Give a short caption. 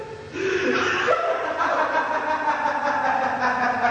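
A man laughing and chuckling in bursts.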